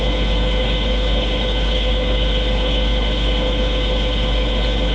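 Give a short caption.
Steady electrical hum and hiss with several fixed whining tones, unchanging throughout.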